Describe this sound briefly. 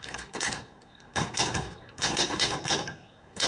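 1950s Olympia manual typewriter being typed on.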